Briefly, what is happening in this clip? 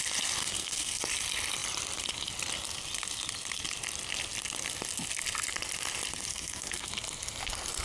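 A small pan of food frying over a wood campfire: continuous sizzling and spitting.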